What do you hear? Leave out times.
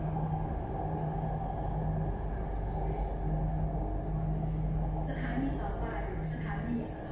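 Bangkok MRT metro train running on an elevated track, heard from inside the carriage.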